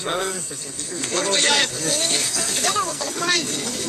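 Several people talking in the street in short exchanges, under a steady high hiss of background noise. The loudest stretch is a little before the halfway point.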